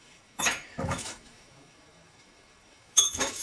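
Small metal hand tools being picked up and handled on a work surface: two short faint knocks about half a second in, then a cluster of sharp metallic clinks with a brief high ring near the end.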